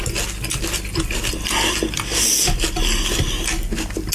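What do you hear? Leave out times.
Close-miked eating: two people chewing mouthfuls of rice and chicken curry, with many short wet mouth clicks and smacks, and fingers scooping rice from plates.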